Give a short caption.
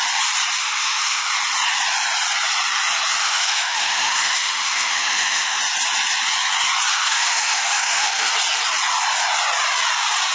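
Radio-controlled model jet in F-16 style, its engine giving a steady, loud rushing hiss as it hovers nose-up close to the ground, the tone sweeping up and down as the model shifts about.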